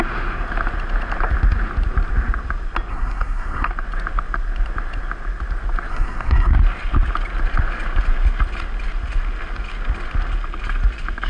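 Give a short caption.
Mountain bike ride picked up by a GoPro Hero 3: steady tyre rolling and wind noise on gravel, with scattered rattles and clicks.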